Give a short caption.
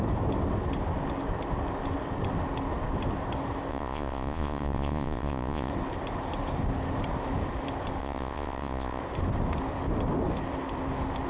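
Wind rumbling over the microphone of a riding mountain bike as it rolls along asphalt.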